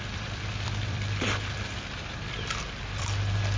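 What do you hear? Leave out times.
A raw radish being bitten and chewed.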